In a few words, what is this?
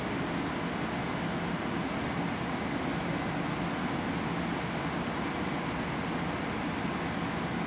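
train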